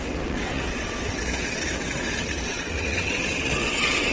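Gusty wind buffeting the microphone outdoors: an uneven low rumble under a steady hiss, the hiss growing brighter near the end.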